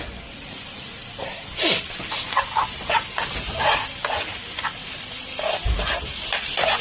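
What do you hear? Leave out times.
River clams and chopped chili sizzling in a frying pan while being stirred, the metal spoon scraping and clicking against the pan again and again.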